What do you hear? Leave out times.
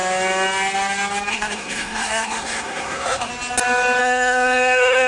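Tuned 50cc two-stroke engine with a Bidalot WR cylinder, crankshaft and exhaust, revving up steadily through its range at full throttle in a roller-dyno pull.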